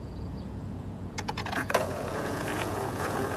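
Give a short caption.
Skateboard wheels rolling on rough concrete, a steady rumble that grows louder as the board comes closer.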